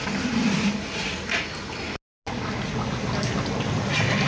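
Large aluminium degh of mutton korma bubbling as it simmers, with a few short pops. The sound cuts out for a moment about two seconds in.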